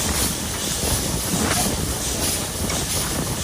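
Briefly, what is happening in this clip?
LSWR T3 class 563, a Victorian 4-4-0 steam locomotive, working under steam: a steady rhythm of exhaust beats from the chimney over a rush of steam and rail noise, heard from on the locomotive itself.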